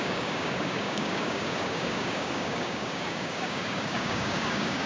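Mountain river rushing over rocks and small cascades: a steady, even rush of water.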